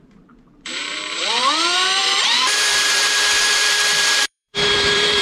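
Cordless drill drilling a small hole through a metal ice-fishing lure. The motor starts about a second in and rises in pitch as it spins up, then runs steady at high speed. It cuts out briefly partway through, runs again, and winds down at the end.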